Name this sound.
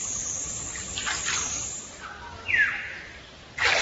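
insect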